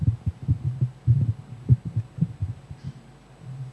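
Podium microphone handling noise: a string of irregular low thumps and rumbles as the gooseneck microphone is gripped and adjusted, dying away near the end.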